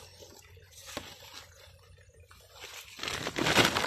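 Woven plastic sack rustling and crinkling as a cast net is shaken out into it, with faint scattered rustles at first and a louder stretch of crinkling about three seconds in as the sack is pulled open.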